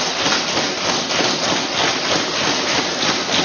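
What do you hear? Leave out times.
Many hands thumping on wooden desks at once, a dense, irregular patter of knocks that keeps up steadily: members applauding in the Indian parliament's way.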